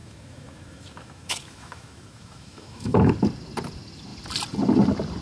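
Close handling noises in a kayak: a sharp click, then two short louder bouts of rustling and knocking as lake weed is pulled off a caught bass and the line.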